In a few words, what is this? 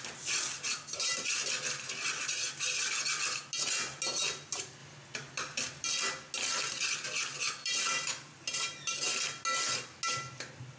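spoon stirring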